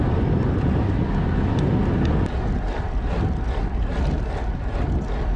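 Steady wind rush over the microphone and low rumble from a road bike cruising at speed.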